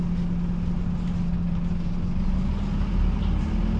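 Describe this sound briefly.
Scania OmniCity bus's diesel engine heard from inside the cabin, dropping to a steady idle as the bus stands at a stop.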